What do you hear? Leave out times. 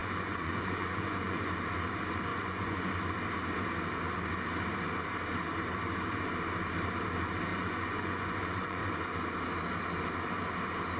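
Jet Provost Mk5's Viper turbojet and the rush of air over the canopy, heard from inside the cockpit during aerobatics: a loud, steady noise.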